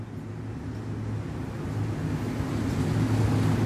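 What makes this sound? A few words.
handgun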